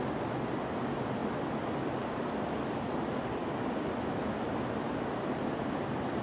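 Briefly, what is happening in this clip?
River water rushing steadily over a rocky bed, an even unbroken noise.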